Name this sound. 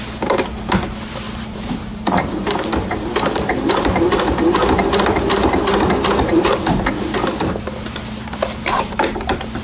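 sewing machine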